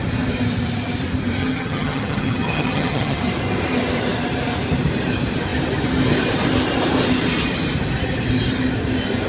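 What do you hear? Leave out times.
Florida East Coast Railway intermodal freight train passing close by: steel wheels running over the rails under double-stack container cars, a steady loud rumble.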